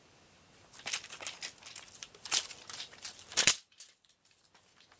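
Crinkly scratching and rustling scuffles from a cat teaser toy on a string being yanked about in play. There are several sharp scratchy bursts, the loudest near the middle, and they stop suddenly.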